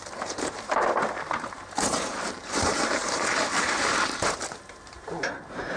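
Irregular crunching and scraping of gravel, with clothing rustle, as a person slides out from under a truck, gets up and moves off.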